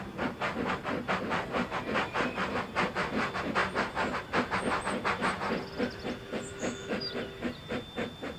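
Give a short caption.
Narrow-gauge steam locomotive working a train in the distance.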